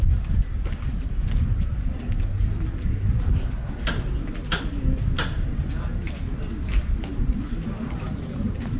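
Footsteps on a sandy dirt path at a walking pace, a little under two steps a second, over a steady low rumble on the microphone.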